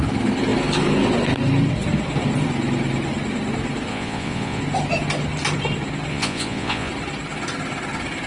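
A man chewing food close to the microphone, with scattered small mouth clicks and smacks, over a steady low hum.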